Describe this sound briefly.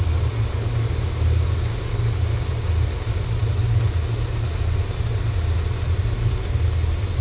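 Small aluminium kettle boiling hard on a stove, steam hissing steadily from its spout over a continuous low rumble.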